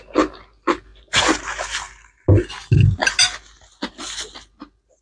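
Close-miked mouth sounds of people eating noodles: a run of short wet smacks and chews, a longer slurp about a second in, and a few heavier, deeper mouth sounds a little after three.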